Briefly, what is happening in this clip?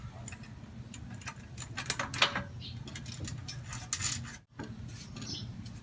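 Chickens clucking and crowing in the background, with scattered sharp clicks and taps of bicycle parts being handled and fitted.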